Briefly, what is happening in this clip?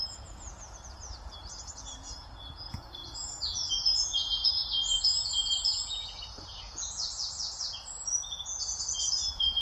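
Small songbirds singing over one another: a steady stream of quick trills and high piping notes.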